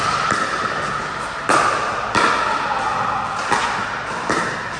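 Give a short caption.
Pickleball paddles striking a hard plastic ball in a doubles rally.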